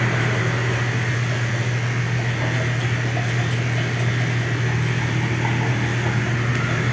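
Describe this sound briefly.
Electric pet grooming clipper running with a steady low hum while it is passed over a chow chow's body coat, clipping it short.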